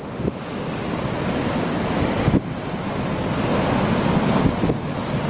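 Rough storm sea: waves breaking and churning white water against a harbour wall in a steady roar, with strong wind buffeting the microphone.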